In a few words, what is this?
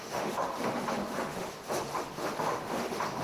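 chalk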